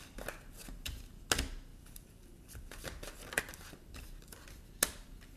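Tarot cards being drawn and laid down on a wooden table: scattered soft clicks and slaps of card on card and card on wood, with sharper snaps about a second in, near the middle and near the end.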